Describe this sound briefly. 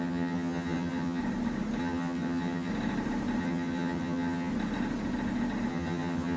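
A steady, unchanging motor hum with a low drone and faint higher whining tones above it.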